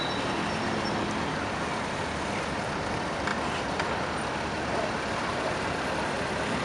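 Steady, low-level road traffic noise with no single vehicle standing out. A shrill whistle blast dies away right at the start.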